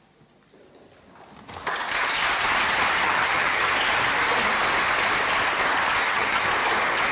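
Audience applause breaking out suddenly about one and a half seconds in and going on steadily and loud; before it, only faint handling sounds.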